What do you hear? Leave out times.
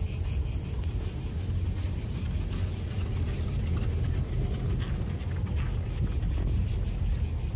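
A steady, high-pitched chorus of insects buzzing with a fast pulsing texture, over a low rumble of wind on the microphone.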